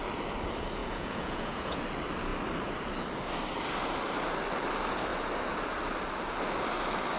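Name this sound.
rushing noise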